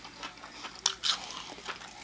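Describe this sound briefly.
Close-up crunching bites and chewing of crispy deep-fried, breaded pork chop, with a run of irregular crackly crunches.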